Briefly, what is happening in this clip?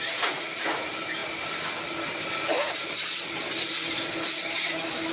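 Loaded bauxite hopper wagons rolling steadily past: a loud, continuous rush of steel wheels on rail, with thin high-pitched squealing tones running through it.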